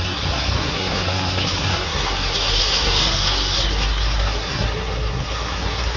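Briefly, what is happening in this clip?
Steady noise inside a moving container lorry's cab: a deep, even rumble of the engine and tyres on a wet road, with the hiss of heavy rain on the windscreen.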